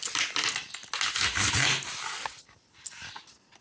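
Fresh-cut semolina pasta strips being rubbed and tossed by hand on a floured wooden pastry board, a dry scraping rustle ('fric fric') that goes on through the first two and a half seconds, then stops.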